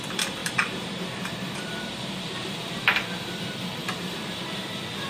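Steady background hum with a few light clicks and taps of a serving spoon against the dish as yogurt is spooned onto raw minced meat, the sharpest tap coming near the end.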